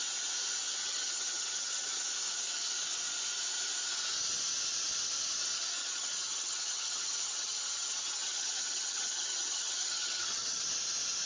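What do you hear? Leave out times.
Compressed air hissing loudly and steadily through the spindle of a Hyundai SPT-V30T CNC mill, held open for a manual tool change.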